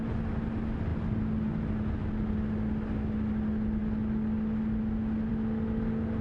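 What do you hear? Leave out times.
Honda CBR650F inline-four engine running at steady high highway speed, with wind rushing over the helmet microphone.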